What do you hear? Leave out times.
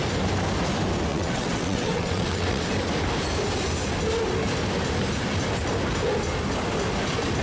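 Pan Am Railways EMD diesel freight locomotives sounding their horn for a grade crossing.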